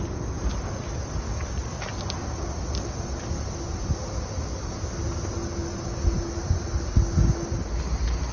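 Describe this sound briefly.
A steady, high-pitched drone of insects, with faint low rumbling beneath.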